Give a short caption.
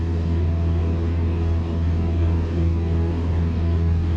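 Cessna 172's piston engine and propeller running steadily in flight, heard inside the cabin as a loud, even drone with a strong low hum.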